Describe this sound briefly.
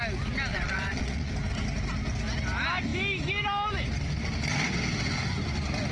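Low, steady engine rumble from parade vehicles rolling slowly past, under continuous crowd chatter and children's voices.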